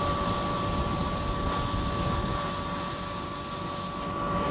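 Red-hot steel bar plunged into a can of quench water, sizzling and hissing steadily, then dying away about four seconds in. The end is being quenched so that only the flat section stays hot for twisting. A steady hum and low rumble run underneath.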